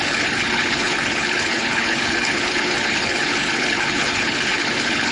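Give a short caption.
Home-movie film projector running: a steady, unchanging mechanical noise from its motor and mechanism, with a low hum.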